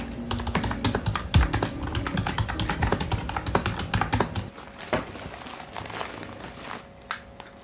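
Fast typing on a keyboard with round, typewriter-style keycaps: a dense run of key clicks that thins to scattered keystrokes about four and a half seconds in and stops near the end.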